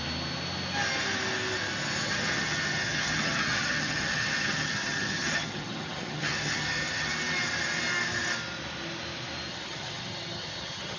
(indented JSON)
{
  "title": "永亨路, Yonghe Dist., New Taipei City - Chainsaw",
  "date": "2011-05-20 13:56:00",
  "description": "Chainsaw\nZoom H4n",
  "latitude": "25.00",
  "longitude": "121.53",
  "altitude": "22",
  "timezone": "Asia/Taipei"
}